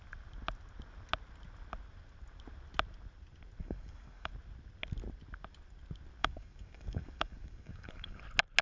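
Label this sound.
water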